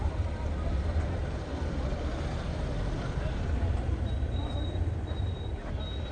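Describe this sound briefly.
Motorcycles running on a practice course over a steady low rumble, with voices in the background.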